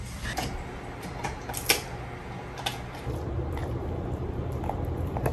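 A pit bull–Weimaraner mix dog gnawing a chew treat: faint scattered clicks and crunches over a low steady hum.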